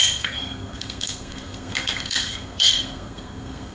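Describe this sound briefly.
Tape and cardstock being handled while small paper pieces are taped down: a series of short, sharp crackles and snaps, about half a dozen.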